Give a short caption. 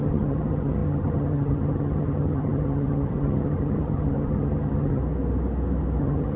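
Steady, even cabin noise of an Airbus A320 airliner, the deep rumble of its engines and rushing air heard from inside the passenger cabin.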